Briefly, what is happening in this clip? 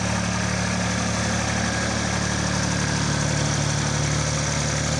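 Case IH 275 tractor's three-cylinder diesel engine running steadily.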